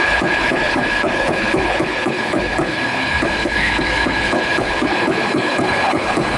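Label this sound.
hammer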